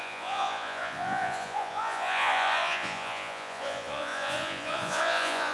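A short, steady umpire's whistle blast at the very start, then players and spectators shouting and calling over the play, with a few dull thumps.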